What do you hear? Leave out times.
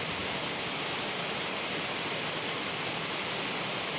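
Heavy rain pouring onto a wet asphalt road: a steady, even hiss of drops splashing on the pavement and into puddles.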